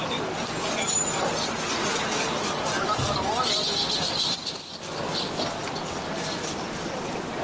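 Busy city street ambience: indistinct voices of passers-by over steady traffic noise.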